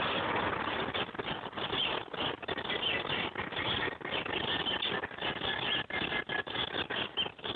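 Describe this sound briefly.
A small bird giving rapid, high squeaky chirps over and over.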